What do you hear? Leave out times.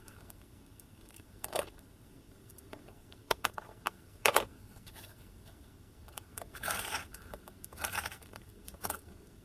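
Fiskars rotary cutter rolling through layered T-shirt fabric on a cutting mat in several short scraping strokes, with a few sharp clicks and taps from the plastic ruler and cutter being set down and moved.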